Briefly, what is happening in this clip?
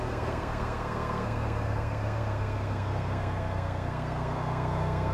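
Triumph Tiger 1200 Rally Pro's three-cylinder engine under way, its revs climbing and falling several times.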